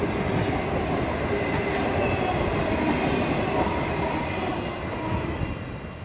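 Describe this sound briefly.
Loaded flatcars of a freight train rolling past close by: a steady rumble and clatter of steel wheels on the rails.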